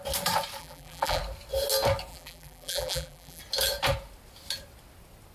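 Metal objects clinking and knocking together, about a dozen irregular clinks over several seconds, many with a brief ringing tone.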